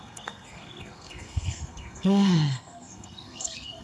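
Small birds chirping in the trees, a string of short high falling chirps. About two seconds in comes one loud, short man's vocal sound, falling in pitch like a sigh or groan.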